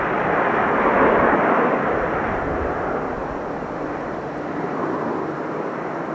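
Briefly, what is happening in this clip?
Boeing 747's four jet engines in reverse thrust after touchdown.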